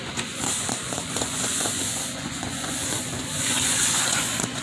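A kitten's claws ticking and scratching on bare wooden floorboards as it scampers about, with a steady low hum underneath from about a second in.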